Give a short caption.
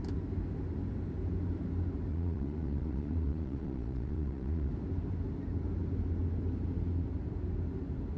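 Steady road and engine noise heard inside a Daihatsu car's cabin while driving at about 50 to 75 km/h: a low, even rumble.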